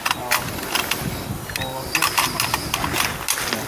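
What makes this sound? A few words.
rifle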